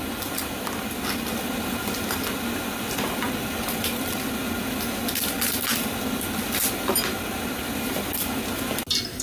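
Dried catfish being broken apart and deboned by hand over a plate: a few sharp cracks and clicks, mostly in the second half, over a steady low hum.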